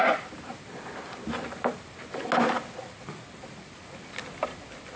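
Handling noise from a paracord bracelet with a plastic buckle and a pair of scissors on a wooden board: a loud knock with a short rustle right at the start, another knock about two and a half seconds in, and a few light ticks between and after.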